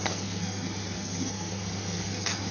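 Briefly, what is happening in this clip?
Curry of chicken tikka pieces and base gravy sizzling in a frying pan while it is stirred, a metal utensil scraping and clinking against the pan throughout.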